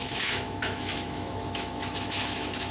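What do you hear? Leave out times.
Small vanillin sachets being torn open and emptied over a mixing bowl: irregular crinkling, rustling and tearing of the packets, over a faint steady hum.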